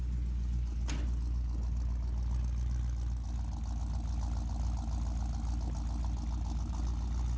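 1947 Pontiac Torpedo's engine idling steadily shortly after a cold start, with a deep, even exhaust note. A single sharp click comes about a second in.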